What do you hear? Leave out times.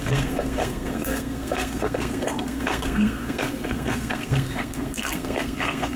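Close-miked eating: crunchy bites and wet chewing of napa cabbage kimchi, a seaweed-wrapped rice ball and a sausage.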